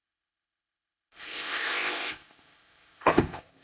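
A smooth hissing swish about a second long, then a single sharp knock a little after three seconds in.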